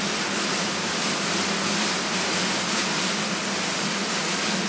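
Train passing on the tracks: a steady rushing noise with a constant hum under it that does not let up.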